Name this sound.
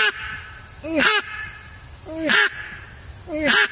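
duck call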